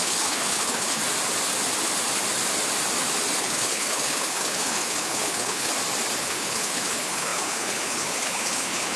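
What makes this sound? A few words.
waterfall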